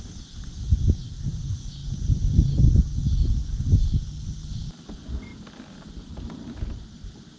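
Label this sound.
kayak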